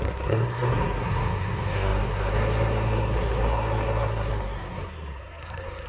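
JCB 3DX backhoe loader's diesel engine running as the front loader bucket is raised and tipped. The engine note rises about half a second in, holds, then eases off about five seconds in.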